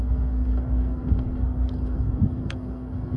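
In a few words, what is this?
machine hum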